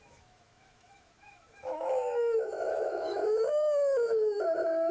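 A Rottweiler howling in response to a dog video playing on a laptop. One long howl starts about two seconds in, wavering and sliding down in pitch.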